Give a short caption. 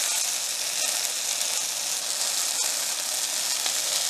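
Chicken and spring-onion skewers sizzling steadily on a hot nonstick grill plate while barbecue sauce is brushed onto them.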